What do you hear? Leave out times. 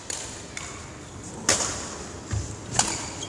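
Badminton rally.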